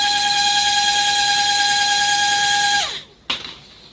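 Small electric motor and propeller of a single-blade 'maple drone' toy running with a steady high whine, then winding down near the end with a quickly falling pitch as the power is cut. A single sharp click follows shortly after.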